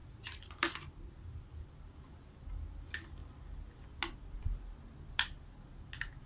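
Plastic toy food pieces clicking and knocking together as they are handled, with about seven sharp clicks spaced irregularly and the loudest about half a second in.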